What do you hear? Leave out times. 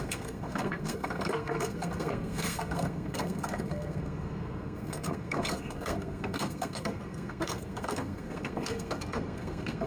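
Trolley hydraulic jack being pumped by its handle to lift a car: many short, irregular metallic clicks and clanks over a steady low background noise.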